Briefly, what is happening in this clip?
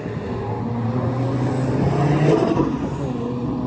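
Hyundai Avante (Elantra) sedan's engine revving up and easing off again and again as it is driven hard around a cone course, with tyres squealing in the turns.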